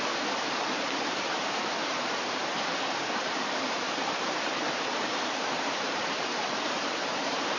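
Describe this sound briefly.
A steady rushing noise with no distinct events.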